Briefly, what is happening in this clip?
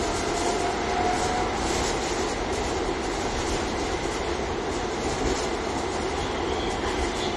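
A tram running along the track, heard from inside the passenger car: steady rolling noise of the wheels on the rails.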